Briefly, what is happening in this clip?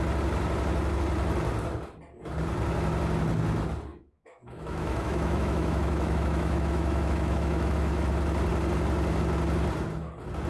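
Domestic electric sewing machine running at a steady speed, stitching a seam through fabric and batting.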